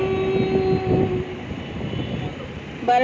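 Conch shell (shankha) blown in a long, steady horn-like note that fades out about one and a half seconds in.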